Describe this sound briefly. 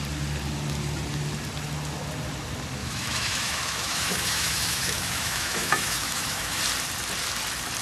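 Diced raw potatoes tipped into hot oil in a nonstick frying pan: a run of clicks and knocks as the pieces land and shift.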